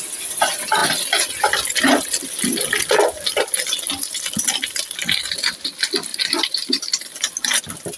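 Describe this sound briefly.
Metal spoon stirring and scraping scrambling eggs in a metal pot over a wood fire.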